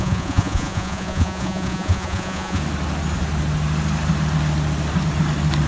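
Motor vehicle engine running steadily, an even low hum.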